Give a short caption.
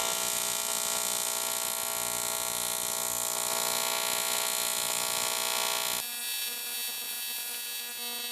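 AC TIG welding arc on aluminum sheet, a steady electric buzz.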